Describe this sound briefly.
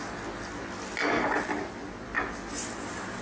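Wooden spoon stirring spaghetti in a stainless steel pan, scraping and knocking against the metal at irregular moments.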